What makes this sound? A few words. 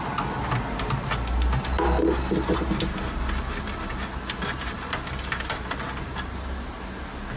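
screwdriver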